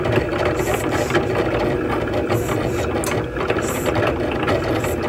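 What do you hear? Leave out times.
Cricut cutting machine cutting a printed design out of an iron-on transfer sheet. Its carriage and roller motors whir steadily as the blade traces the thin outlines, with a few brief clicks.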